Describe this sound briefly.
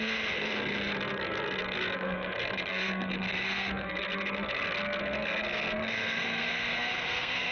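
Sport motorcycle's engine at race pace, heard on board over heavy wind rush.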